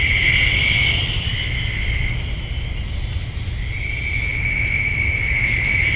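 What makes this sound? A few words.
insects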